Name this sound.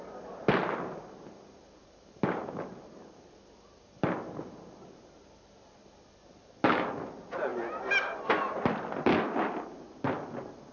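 fireworks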